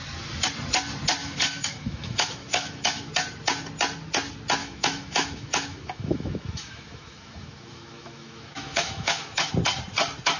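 Sharp, evenly spaced metallic clicks, about three a second, from a hand screwdriver with a hex bit turning rusted screws in a bench drill's steel base. The clicks come in two runs: a long one, then a shorter one after a pause of about three seconds.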